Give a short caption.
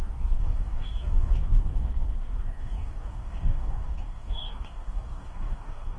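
Partridges calling: a rapid run of short, high notes repeating throughout, over a low rumble.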